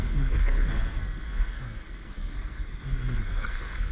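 Wind buffeting the microphone, a steady low rumble that rises and falls in strength, over a faint outdoor hiss.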